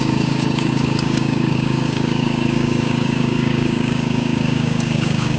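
Small engine of a water pump running steadily at a constant speed, drawing water out through a hose.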